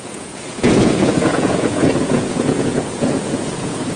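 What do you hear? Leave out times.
Steady rain with thunder.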